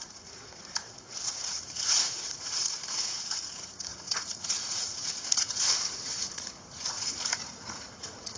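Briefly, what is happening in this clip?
Weeds and dry leaf litter crackling and rustling in irregular bursts as weeds are pulled from mulched ground and pressed down into a plastic five-gallon bucket.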